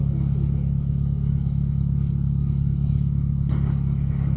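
Engine of a stuck off-road 4x4 idling with a steady low hum.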